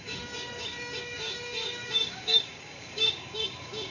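A vehicle horn sounding in quick repeated beeps, about three a second, with a couple of louder blasts in the second half, over low traffic rumble.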